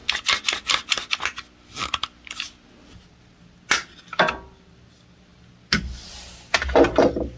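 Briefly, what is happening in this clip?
Light clicks and taps of wooden handle pieces being handled and fitted.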